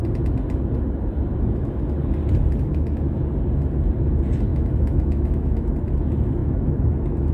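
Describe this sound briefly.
Car driving, heard from inside the cabin: a steady low road-and-engine rumble with scattered creaks and clicks.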